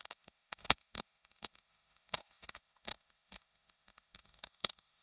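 Metal offset spatula spreading cream over honey cake layers: irregular light clicks and scrapes, several a second, as the blade works across the cake on a glass cake plate.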